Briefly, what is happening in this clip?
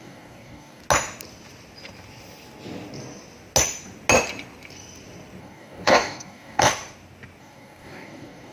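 Hard mountain rock being struck during hand quarrying.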